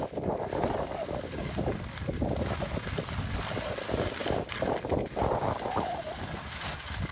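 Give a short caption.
Wind rushing and buffeting over the microphone of a skier moving downhill, with skis scraping over the snow; the rushing swells and fades unevenly.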